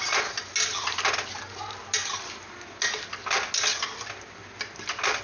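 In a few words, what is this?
sizzling dal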